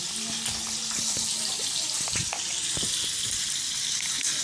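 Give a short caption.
A thin plastic bag crinkling and crackling as a cat noses into it.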